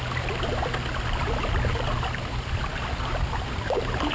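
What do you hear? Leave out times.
Water sloshing and splashing along the hull of a small sailboat moving under sail at about 3 knots, with many small irregular splashes over a steady low hum and wind noise.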